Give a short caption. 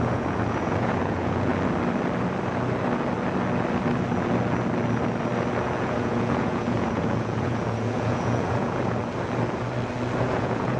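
Quadcopter's electric motors and propellers whirring steadily, heard close up from the aircraft itself, mixed with wind noise.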